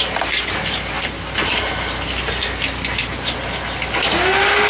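Scattered small clicks and crackles of corrugated plastic split-loom tubing being handled and pushed into a hole in wooden trim. About four seconds in, a steady machine hum starts up.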